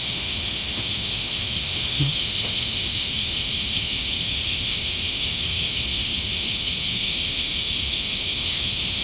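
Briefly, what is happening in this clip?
Cicadas singing: a steady, high-pitched buzzing drone that carries on without a break.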